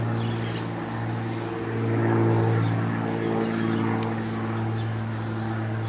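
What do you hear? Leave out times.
Steady low mechanical hum that swells and fades a little, with faint high chirps scattered over it.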